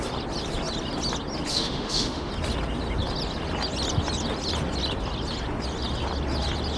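Small birds chirping busily, many quick chirps a second, over a steady low city rumble.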